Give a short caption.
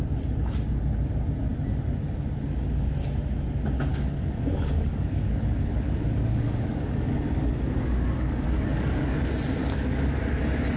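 A loud, steady low rumble with a few faint clicks along the way.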